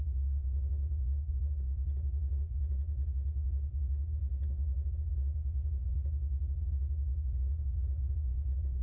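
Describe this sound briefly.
Big-block 440 V8 of a 1970 Plymouth Duster heard from inside the cabin on a test drive. It rumbles steadily at low revs.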